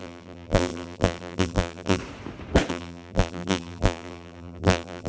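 Klasek Bobr fanned firework barrage firing: a rapid, irregular series of about eleven sharp bangs, some coming in quick pairs, as its shots burst overhead.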